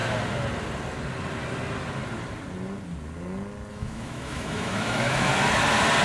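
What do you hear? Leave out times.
Land Rover engine revving hard under load in three long surges, its pitch rising and falling with each, as it pulls a towed Suzuki through deep mud. The tyres churn the mud as it goes.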